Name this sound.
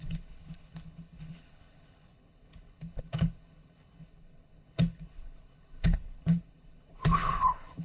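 plastic wrapper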